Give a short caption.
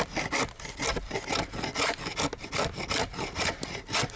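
Drawknife shaving bark and wood from the edge of a hewn log beam.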